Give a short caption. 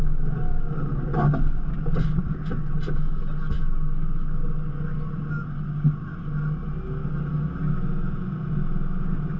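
Fendt tractor engine running steadily under way along a farm track, heard from a camera mounted on the bonnet.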